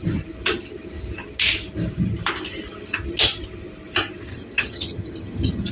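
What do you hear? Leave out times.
Irregular sharp clicks and light taps as hands lift, press and lay dough strips on a tiled countertop, with a faint steady hum underneath.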